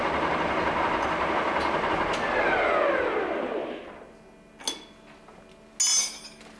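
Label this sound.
lathe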